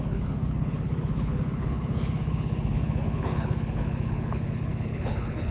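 Heavy truck's diesel engine running steadily, a low, even, fast-pulsing drone.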